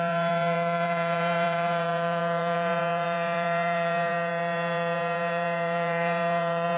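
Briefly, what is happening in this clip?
Federal Signal SD-10 outdoor warning siren sounding its steady alert tone, loud and held at one pitch.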